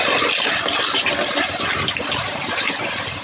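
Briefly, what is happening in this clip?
Raw potato cubes dropped into hot oil, sizzling and crackling at once, the sizzle fading gradually as the oil settles around them.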